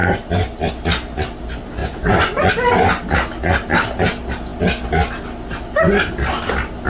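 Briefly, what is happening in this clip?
Two dogs play-fighting.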